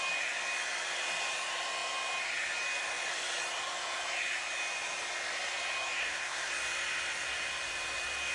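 Revlon Salon hair dryer and styler, a hot-air paddle brush, running steadily while it is drawn through hair: an even rush of blown air with a thin, steady high whine from its motor.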